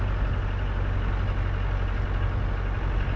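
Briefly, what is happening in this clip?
Land Rover Defender driving along a bush track.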